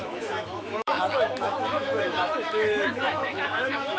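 Several people talking at once in loud, overlapping chatter, over a steady low hum. The sound cuts out for an instant about a second in.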